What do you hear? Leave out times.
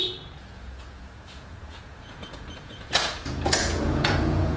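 Metal-framed glass entry door being opened.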